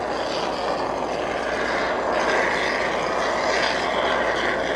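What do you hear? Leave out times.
Expanding foam spraying from an aerosol can through its straw nozzle in a steady hiss.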